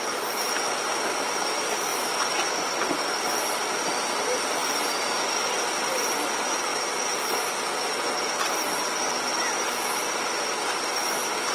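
Steady high-pitched chirring of night insects, with a short chirp repeating about every three quarters of a second, and a few faint thuds from distant fireworks.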